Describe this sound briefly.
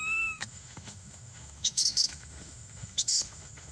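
Baby macaque crying.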